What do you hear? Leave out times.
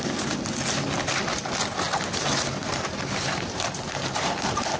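Thin plastic carry bag rustling and crinkling in irregular bursts as it is handled, with a few sharp clicks later on.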